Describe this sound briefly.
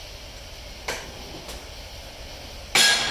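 Bondo Glass fiberglass filler being scooped from its can and stirred.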